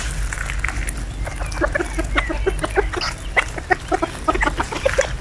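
A flock of Serama bantam chickens clucking softly while foraging: many short, low clucks from several birds, overlapping and scattered throughout.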